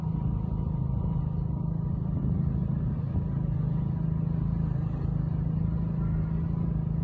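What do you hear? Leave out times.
A two-wheeler's engine running steadily at a low, even cruising speed, heard from the rider's seat.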